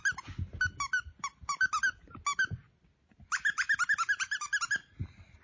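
A squeaky dog toy squeaking over and over as Weimaraner puppies chew on it. The squeaks come in quick runs of several a second, with a pause about halfway through.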